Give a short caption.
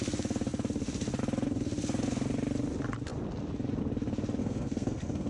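Dirt bike engine running: it idles steadily just after being started.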